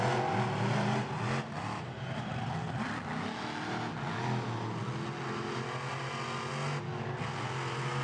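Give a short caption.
Monster truck engines running at full throttle during a race, revving up and down in pitch.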